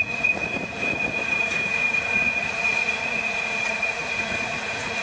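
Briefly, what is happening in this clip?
Empty coal cars of a freight train rolling past, with a steady rumble and clatter of wheels on rail.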